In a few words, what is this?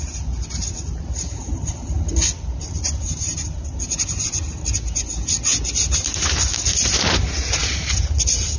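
rubbing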